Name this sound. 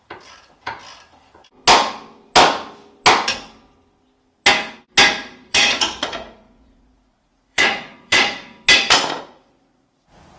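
impact wrench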